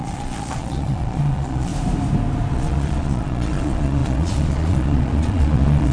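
Hamburg S-Bahn BR474 electric train accelerating away from a station, heard from inside the passenger car. The rumble of wheels and running gear grows steadily louder, with a faint electric motor whine slowly falling in pitch. There is a sharp knock near the end.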